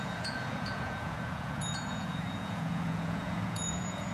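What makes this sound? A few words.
bell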